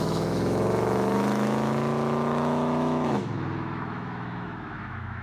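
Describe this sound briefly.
Ford F-150's 5.4-litre V8 with long-tube headers, X-pipe and Magnaflow dual exhaust: a low rumble.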